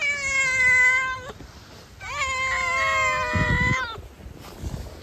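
Domestic cat meowing twice: two long, drawn-out meows of about a second and a half to two seconds each, with a short pause between. The first meow is the louder.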